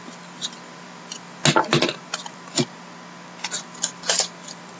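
Trading cards being handled and flipped through on a wooden table: a scattering of light clicks and taps, bunched in the middle, over a faint steady hum.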